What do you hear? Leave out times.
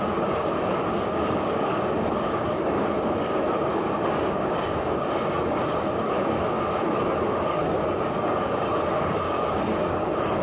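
Tbilisi Metro train running between stations, heard from inside the car: a steady, unbroken rumble and rail noise.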